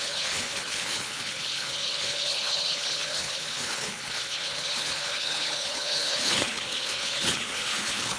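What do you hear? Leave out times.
Homemade electric string trimmer, a repaired motor spinning nylon line, whining steadily as it cuts grass.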